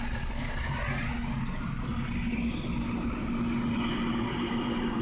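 Train pushing a snow plow through deep snow and passing close at speed: a loud, steady rushing of thrown snow and rolling noise, with a steady hum underneath.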